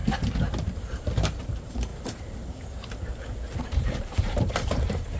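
Golden retriever puppies moving about on a wooden deck: scattered light taps and patters of paws and claws on the boards.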